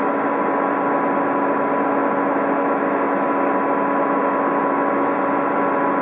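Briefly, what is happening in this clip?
Electric train standing at the platform, giving a steady electrical hum with several constant tones over an even fan-like hiss, unchanging throughout.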